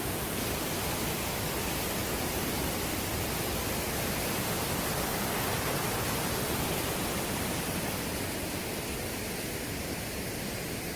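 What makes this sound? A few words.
waterfall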